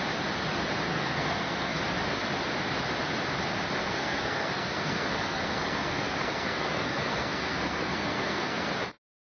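Cave waterfall: water cascading down the rock face in a steady rushing noise that cuts off suddenly about nine seconds in.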